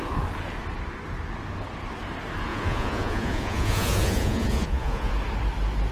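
City road traffic heard from a moving bicycle, with a steady low rumble of wind on the microphone; a louder rush of passing traffic about four seconds in.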